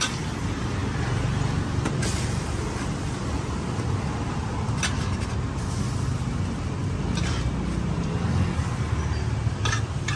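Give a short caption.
A steady low rumble, with a metal spatula scraping and clinking against a steel wok a few times as stir-fried octopus is scooped out.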